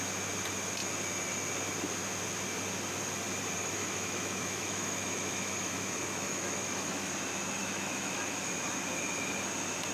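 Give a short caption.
Cockpit noise of an ATR 42-600 under power: a loud, steady drone from its two Pratt & Whitney PW127M turboprops and six-blade propellers.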